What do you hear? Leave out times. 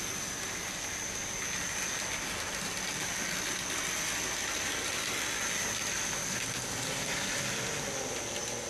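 Small electric N-scale model trams running on the layout's track: a steady hiss with scattered faint clicks.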